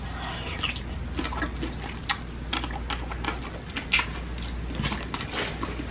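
Close-up eating sounds: wet lip smacks and chewing clicks as boiled shrimp is eaten and sauce is sucked off the fingers, in many quick, irregular clicks.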